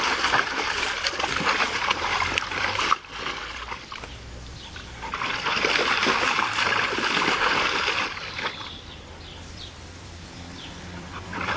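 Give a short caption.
A Beauceron dog splashing in a small plastic paddling pool, pawing and stamping at the water.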